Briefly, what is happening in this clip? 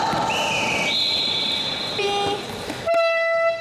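Basketball game on a court: players' and onlookers' voices and a ball bouncing.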